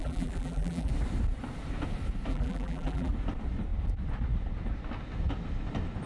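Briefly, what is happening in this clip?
Steam-hauled train passing: LMS Stanier 8F 2-8-0 No. 48624 and its coaches roll by with a steady rumble and the clickety-clack of wheels over rail joints.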